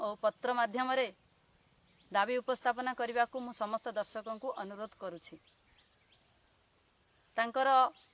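Crickets trilling in a steady, high continuous drone, heard under a person talking in short stretches.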